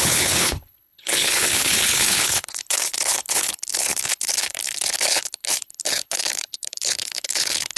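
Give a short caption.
Velcro hook-and-loop strips scratched and rubbed together close to the microphone, a dense crunchy crackle in many quick strokes with a few short pauses.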